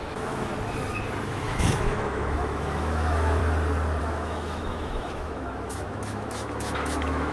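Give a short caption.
Road traffic going by.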